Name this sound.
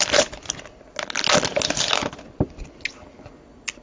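card pack wrapper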